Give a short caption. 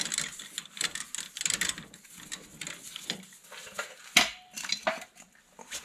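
Light metallic clicks and clinks from a hand tool turning the new inner tie rod on the steering rack.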